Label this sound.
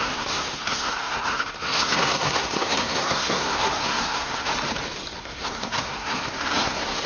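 RC car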